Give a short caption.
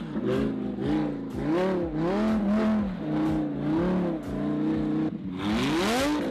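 Lamborghini Huracán's V10 engine revving up and down over and over as it spins donuts on dirt.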